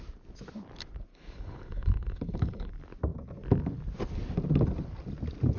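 Water splashing and knocks against a plastic fishing kayak as a hooked bass is brought alongside and scooped into a landing net. The splashes and thumps come irregularly and get busier about two seconds in.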